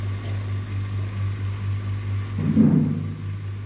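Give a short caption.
Vacuum pump motor running with a steady low hum, pulling suction on a filter flask during vacuum filtration.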